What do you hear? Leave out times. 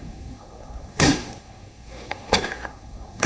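Scattered sharp plastic clicks and knocks as a small handheld misting fan is handled, opened and its water tank filled from a dropper bottle.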